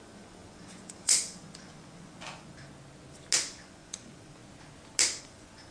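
Toenail nippers snapping through a toenail three times, sharp clicks about two seconds apart.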